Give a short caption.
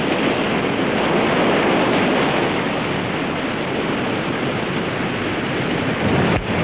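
Steady rushing noise of surf and wind.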